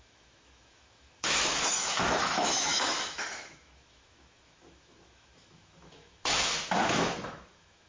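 Two sudden crashes of objects falling and breaking on the kitchen floor. The first comes about a second in and clatters on for about two seconds; the second, shorter one comes about six seconds in.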